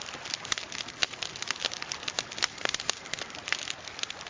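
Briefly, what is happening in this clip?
Wood campfire crackling.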